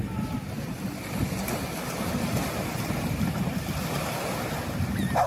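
Small sea waves washing onto a sandy beach, with gusty wind rumbling on the microphone. A brief falling cry near the end.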